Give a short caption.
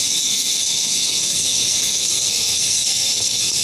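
Steady, high-pitched chorus of forest insects.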